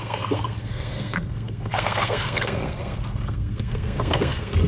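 Water splashing and sloshing around a fishing kayak while a just-landed bass is handled, over a steady low hum, with a few sharp knocks about four and a half seconds in.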